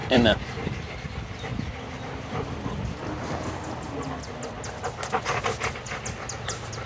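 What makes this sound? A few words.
dog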